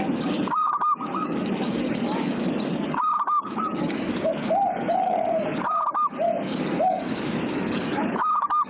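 Zebra doves (perkutut) cooing: a short burst of quick, stuttering notes repeats about every two and a half seconds. Lower coos from other doves fall in between, over a dense, steady background noise.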